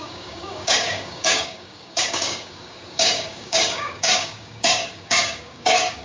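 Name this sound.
hammer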